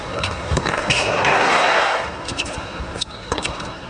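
Tennis rally on an indoor hard court: sharp racket strikes and ball bounces, with short sneaker squeaks. About one and a half seconds in, a loud one-second burst of crowd noise breaks in and cuts off abruptly.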